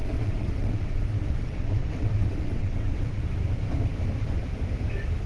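Volvo B9TL double-decker bus on the move: a steady low rumble of its diesel engine and road noise, holding an even pace.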